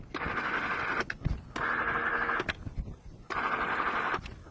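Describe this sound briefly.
Precision Matthews PM-1127 metal lathe running in short bursts with a steady gear whine.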